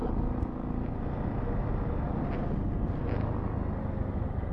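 Dual-sport motorcycle engine running steadily at cruising speed, with low wind and road rumble and a few faint ticks.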